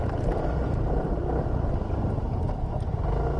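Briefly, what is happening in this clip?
Small motorcycle engine running steadily while being ridden, loud, with most of its sound low-pitched.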